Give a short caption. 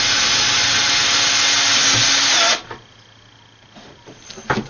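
Power drill driving a self-drilling screw into the screen-door crossbar's mounting bracket.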